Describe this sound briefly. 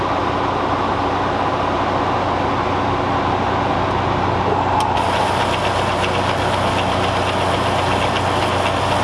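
Epson ET-3760 EcoTank inkjet printer running its initial ink-charging cycle, a steady mechanical hum with several steady tones.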